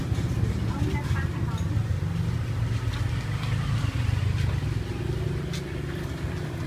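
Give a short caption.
Steady low rumble of passing road traffic, with a few sharp clicks scattered through it.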